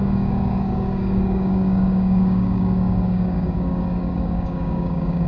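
Underfloor diesel engine of a Class 172 Turbostar diesel multiple unit running under way, heard inside the train together with the rumble of the running gear: a steady drone whose low note slowly falls in pitch.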